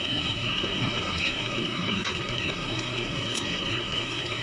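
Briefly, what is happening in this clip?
A spoon stirring thick ube champorado (purple rice porridge) in a large metal pot, with a few sharp clinks of the spoon against the pot.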